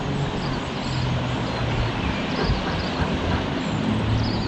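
Steady outdoor river ambience: an even hiss of air and water with a faint low steady hum, and a few short bird chirps near the end.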